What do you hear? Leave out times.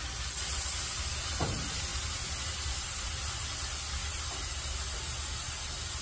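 Air-bag suspension hissing as compressed air rushes through the air-ride valves and bags, a steady hiss that fades slowly as the pressure evens out.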